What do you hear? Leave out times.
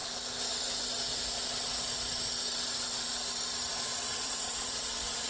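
Electric hand blender with a whisk attachment running steadily, whisking pancake batter in a plastic bowl: a constant motor whine that holds one pitch throughout.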